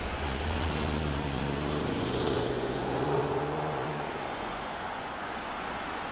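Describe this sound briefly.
Range Rover Sport SVR's supercharged 5.0-litre V8 accelerating away.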